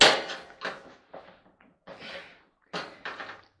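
Clothes dryer's metal top panel being handled and lifted: a sharp bang just after the start, smaller knocks and a brief scrape, and another bang near the end.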